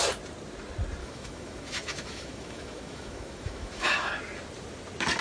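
A paintbrush scrubbing paint onto a stretched canvas in one short scratchy stroke right at the start, then quiet room tone with a soft breath-like sound about four seconds in.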